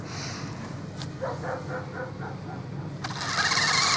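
Radio-controlled toy monster truck's electric motor whirring for about a second near the end, its wheels spinning on ice where the truck is stuck and can go neither forward nor back.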